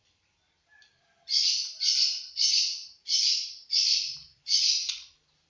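Caged white-rumped shama (murai batu) giving six harsh, rasping calls about two thirds of a second apart, after a few faint whistled notes; the bird is still aggressive.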